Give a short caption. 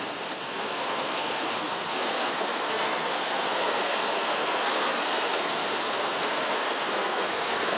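Waterfall's water rushing steadily, an even hiss-like noise with no breaks.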